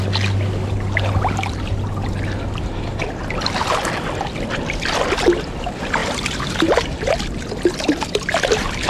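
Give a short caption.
Water splashing and sloshing as a long-handled dip net is swept through shallow water to scoop up a Dungeness crab, with scattered short splashes.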